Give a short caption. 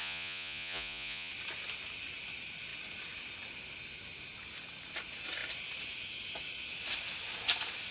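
Steady high-pitched insect drone.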